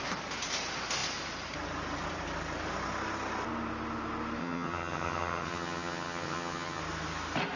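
Diesel engine of a John Deere 310SE backhoe running as the machine moves, its pitch stepping up and down several times with changes in throttle and hydraulic load. It is preceded in the first second or two by the rolling rattle of a sectional overhead garage door going up.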